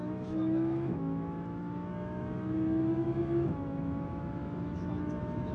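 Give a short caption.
Audi R8's 5.2-litre V10 heard from inside the cabin, pulling hard on track.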